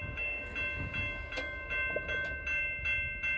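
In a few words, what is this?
crossing bell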